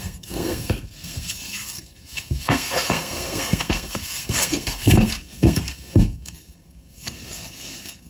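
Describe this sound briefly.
Heavy cotton printmaking paper being folded and creased with a bone folder: irregular rustling and scraping strokes as the folder is run along the fold.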